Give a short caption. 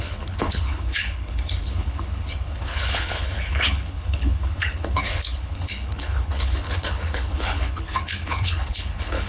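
Wooden chopsticks clicking and scraping against a ceramic bowl in many short sharp ticks while food is picked up and eaten, with close-up mouth and chewing sounds, over a steady low hum.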